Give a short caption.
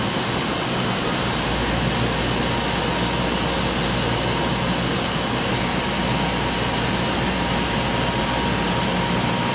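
Prima Platino 2040 CO2 laser cutting machine running as it cuts sheet metal: a steady mechanical noise with a low drone and a faint hum.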